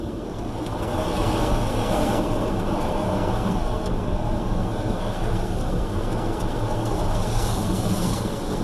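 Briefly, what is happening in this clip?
Automatic car wash heard from inside the car's cabin: a steady rush of water spray over the body and windows over a low machinery hum.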